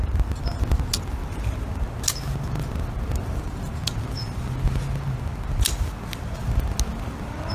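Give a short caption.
Ball-bearing flipper folding knife being flicked open and shut: sharp metallic clicks as the blade snaps out and locks and as it is closed. A few single clicks well apart.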